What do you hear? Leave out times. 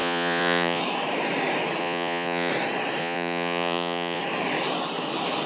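Handheld blowtorch flame burning with a steady rushing hiss whose tone wavers as it is swept back and forth over fresh epoxy resin to pop surface bubbles.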